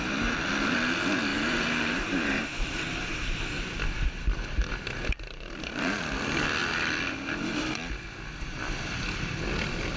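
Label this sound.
dirt bike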